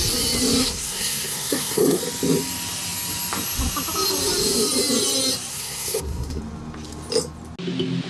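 Handheld electric angle grinder grinding a steel frame joint, its disc hissing on the metal over a high whine, then stopping about five and a half seconds in.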